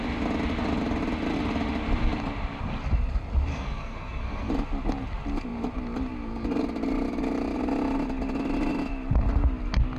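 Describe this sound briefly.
Yamaha YZ125 125 cc single-cylinder two-stroke motocross engine heard on board, revving up and dropping back again and again as the bike is ridden round the track.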